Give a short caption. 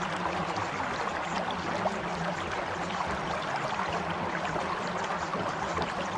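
Steady rushing of flowing water, even and unbroken, with faint low steady tones underneath.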